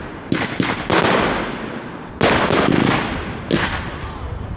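Professional display fireworks: aerial shells bursting in the sky with sharp bangs at uneven intervals, about eight in all, each fading out with a rolling echo, including a quick flurry of pops a little under halfway through.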